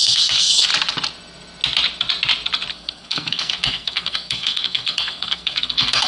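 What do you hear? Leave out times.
Typing on a computer keyboard: quick runs of key clicks.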